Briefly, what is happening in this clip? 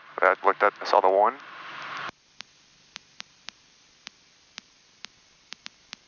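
Voices in the cockpit headset audio, too unclear to make out, in two stretches.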